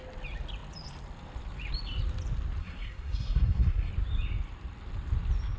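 Several birds chirping with short, scattered calls, over a low wind rumble on the microphone that swells about midway.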